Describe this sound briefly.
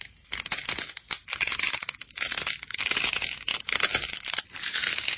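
Hands pressing, squeezing and poking jelly-like slime. Sharp single pops and clicks come first.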